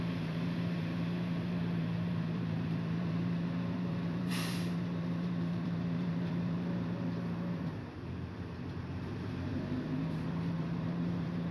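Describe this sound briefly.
Diesel engines of an asphalt paver and a tipping dump truck running steadily during paving.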